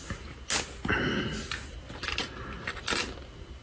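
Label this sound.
plastic parts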